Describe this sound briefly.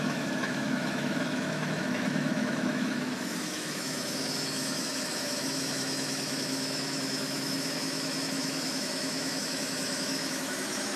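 MerCruiser 3.0 L four-cylinder marine engine, freshly installed and fuel-primed, starting on the first turn of the key.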